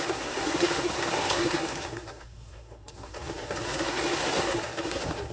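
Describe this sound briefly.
Sewing machine running steadily, stitching free-hand machine embroidery on fabric in a hoop.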